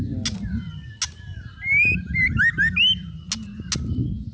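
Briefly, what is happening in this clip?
Female white-rumped shama giving its 'ketrekan' call.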